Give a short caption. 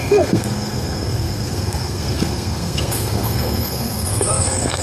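Forest insects droning steadily at a high pitch, with a few sharp clicks scattered through.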